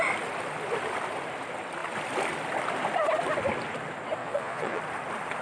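Waterfall water rushing steadily over rocks.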